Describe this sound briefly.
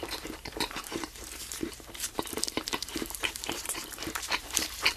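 Close-miked chewing of a double-layered bite of pizza.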